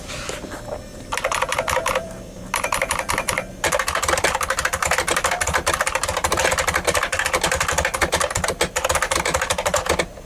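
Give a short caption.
Typing on a 1992 IBM Model M keyboard: its buckling-spring key switches clicking in fast runs broken by a few short pauses. The board has just been bolt-modded in place of its broken plastic rivets, which tightens it and takes the rattle out of the spacebar.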